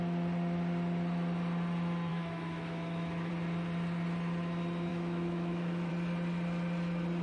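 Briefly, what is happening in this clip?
Grizzly 12½-inch portable thickness planer switched on.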